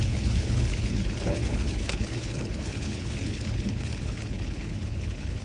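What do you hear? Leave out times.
Cabin noise of a Toyota Celsior driving on a rain-soaked road: a steady rumble of tyres on wet tarmac mixed with rain.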